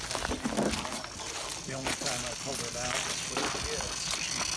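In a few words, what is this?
speech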